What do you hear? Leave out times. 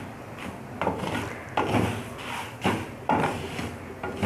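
Wooden spatula scraping and stirring dry sabudana (tapioca pearls) in a metal pan as they are lightly fried.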